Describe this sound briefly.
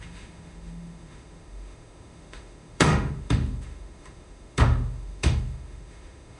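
Hammer blows on wood.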